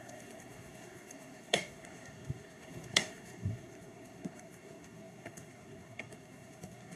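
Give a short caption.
Stiff bristle brush scrubbing rusty vise parts in a shallow bath of liquid: a continuous fine, scratchy, wet patter.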